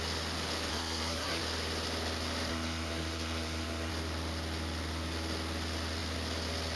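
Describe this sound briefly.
A Cessna 152's four-cylinder Lycoming engine and propeller heard from inside the cabin.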